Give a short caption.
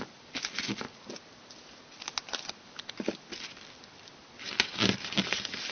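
Kraft padded paper mailer being handled: crinkling and tearing paper sounds as its flap is folded and pressed shut by hand.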